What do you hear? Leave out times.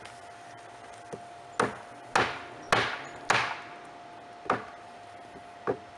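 Hammer blows on a hot forged railroad spike laid over the edge of a scrap wooden board, bending the knife's handle into a curve: sharp strikes in quick groups of three or four, about twenty in all. A faint steady high tone runs underneath.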